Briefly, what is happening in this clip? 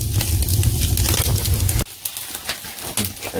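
Wood fire crackling in a stone fireplace, with irregular sharp snaps and pops.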